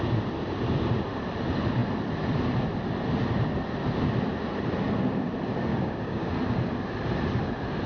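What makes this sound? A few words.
freight train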